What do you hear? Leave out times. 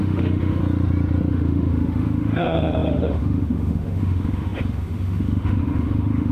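Motorcycle engine running steadily under way at an even speed.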